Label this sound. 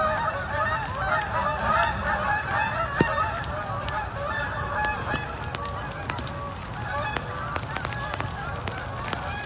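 geese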